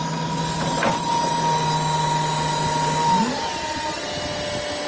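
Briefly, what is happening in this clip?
Linde E15 electric forklift's hydraulic pump motor whining as the mast lifts a load.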